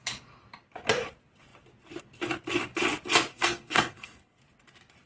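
A black plastic cap being twisted onto a tall plastic blender bottle: two single clicks, then a quick run of about eight clicks from the threads over a couple of seconds.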